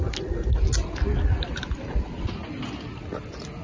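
A person chewing food close to the microphone, with small wet mouth clicks and a sharper click about a second in.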